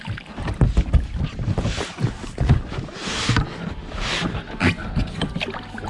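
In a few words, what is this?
rowing boat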